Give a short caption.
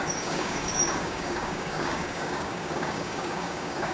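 Class 03 diesel shunter running while on the move, heard close up with its engine and wheel-on-rail noise.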